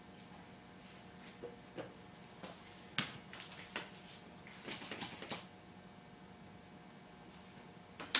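Short hisses of air let out of a basketball through an inflation needle and pressure gauge, mixed with small clicks and handling knocks, as the ball is brought down to 4 psi. The loudest click and hiss come near the end.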